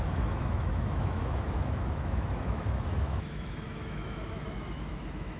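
City street ambience: a steady low rumble of traffic with general outdoor noise. The sound changes abruptly to a lighter, quieter ambience about three seconds in.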